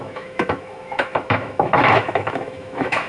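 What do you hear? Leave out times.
Irregular rustling and clicking of electrical wires and a power cord being handled on a workbench, under a faint steady hum.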